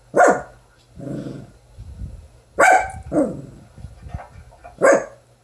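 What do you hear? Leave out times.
Small dog barking at a lizard outside the window.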